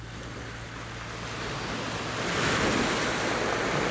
Su'ao Township, Yilan County - Sound of the waves
Sound of the waves, In the coastal
Zoom H6 MS+ Rode NT4